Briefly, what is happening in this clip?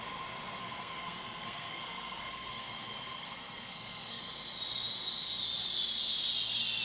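Taiwan Railways EMU3000 electric train pulling into an underground station platform. Its rumble grows louder as it comes in, with a whine that falls in pitch as it slows.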